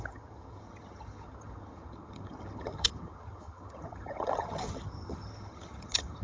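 Ultralight spinning rod and reel being handled for a cast: two sharp clicks, one near the middle and one near the end, with a brief swish between them, over faint flowing river water.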